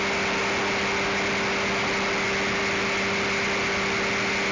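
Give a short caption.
Powered parachute's engine and propeller running steadily in flight: a constant, loud drone whose pitch holds level throughout.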